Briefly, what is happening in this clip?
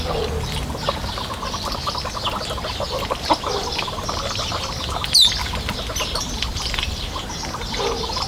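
Birds chirping in an aviary: scattered short, high chirps.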